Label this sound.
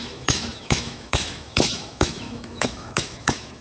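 hammer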